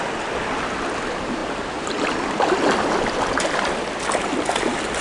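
Creek water flowing steadily, with a few faint short clicks and splashes in the second half.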